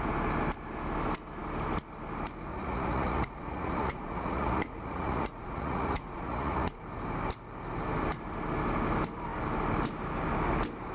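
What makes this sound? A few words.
hammer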